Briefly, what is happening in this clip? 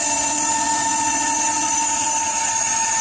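Single-spindle CNC router cutting a wood panel: the spindle's steady high whine over the rasp of the bit in the wood and the tones of the axis motors.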